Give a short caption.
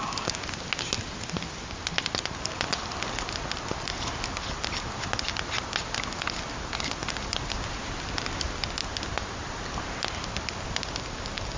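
Small wood fire crackling in a BondStove Mini twig stove, with irregular sharp pops and snaps throughout.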